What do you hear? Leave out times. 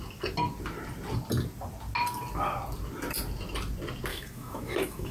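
Scattered light clicks and taps of a spoon and chopsticks against ceramic bowls during a meal, a few of them with a brief ring.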